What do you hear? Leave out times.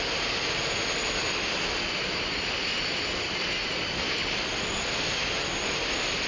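Model airplane's motor and propeller heard from its onboard camera, over heavy wind rush.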